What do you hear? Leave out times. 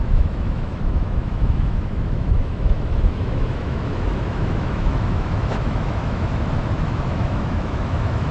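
Steady rushing of the Virgin River flowing alongside the trail.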